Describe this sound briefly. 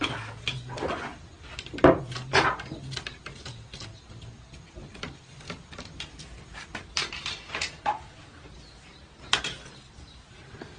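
Long metal poker knocking, scraping and clattering against the metal and brick of a wood-fired oven's firebox as the fire is stoked, in irregular knocks with a few louder clanks.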